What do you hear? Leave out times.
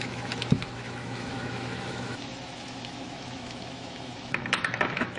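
Butter and minced garlic sizzling in a nonstick frying pan with a steady hiss, a wooden spatula stirring and tapping against the pan.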